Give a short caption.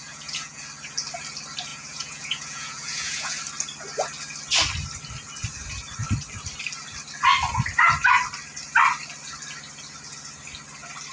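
Catfish thrashing at the water surface of a concrete pond: a constant jumble of small splashes and drips.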